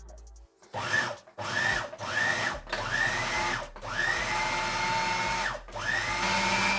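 Food processor motor run in pulses: about six bursts, each opening with a rising whine as the blade spins up, the first ones short and the later ones a second or more long. It is making a first coarse blend of whole chickpeas with tahini, lime juice and garlic. A click or two comes just before the first pulse.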